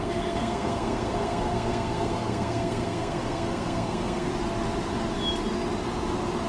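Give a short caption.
Amtrak passenger coaches rolling by, a steady rumble of wheels on rail.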